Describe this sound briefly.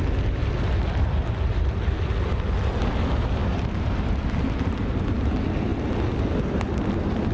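Boeing 737-800's CFM56-7B turbofans at takeoff thrust.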